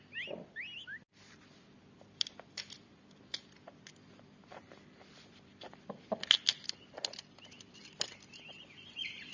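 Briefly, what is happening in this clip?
Newly hatched Indian peafowl chicks peeping in fast trains of short, high, falling peeps. Scattered sharp clicks come from eggshell being handled and broken.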